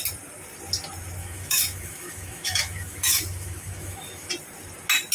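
Steel spatula scraping and clinking against a black wok as vegetables are stir-fried, about six short strokes at uneven gaps.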